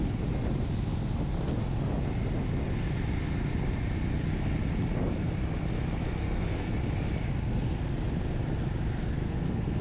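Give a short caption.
Royal Enfield Classic 350's single-cylinder engine running as the motorcycle rides a rough gravel track.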